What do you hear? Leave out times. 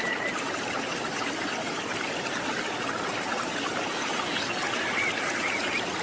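Shallow rocky river flowing over and between boulders: a steady, continuous rushing and babbling of water.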